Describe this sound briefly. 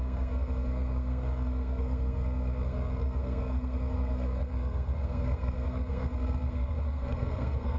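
Single-engine propeller airplane in cruise, its piston engine and propeller making a loud, steady drone heard from inside the cabin.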